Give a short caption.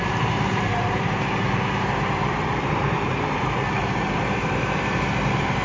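Diesel engines of a Kobelco hydraulic excavator and a dump truck running steadily while the excavator digs and loads soil into the truck bed.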